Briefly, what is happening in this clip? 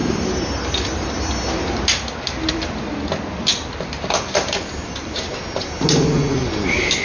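Irregular sharp clicks and taps of cable connectors and plastic parts being handled and plugged in at a modem.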